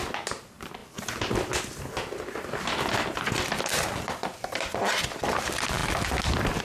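A large folded playmat sheet being unfolded by hand, rustling and crinkling in irregular crackles.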